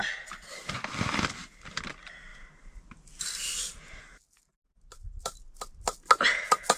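Dry rice grains poured from a metal cup into an aluminium pressure-cooker pot, a grainy hissing rattle in two pours, followed near the end by a quick run of sharp clicks and knocks.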